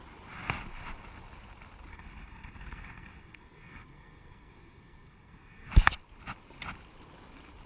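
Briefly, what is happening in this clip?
Sea water sloshing and lapping, with a few sharp knocks.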